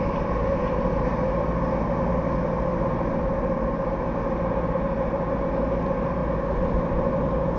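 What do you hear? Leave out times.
Car driving on a road: steady road and engine noise with a constant hum.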